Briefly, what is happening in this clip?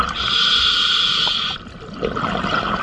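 A diver breathing through an open-circuit scuba regulator underwater.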